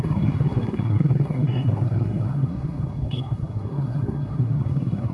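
A motor vehicle's engine idling, a steady low rumble with a fast, even pulse.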